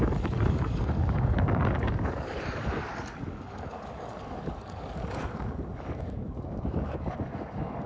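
Wind buffeting the microphone: a rumbling, gusting noise with no clear tone, strongest in the first couple of seconds and easing after that.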